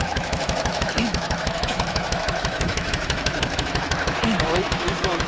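Antique gasoline engine running steadily, firing in a fast, even beat.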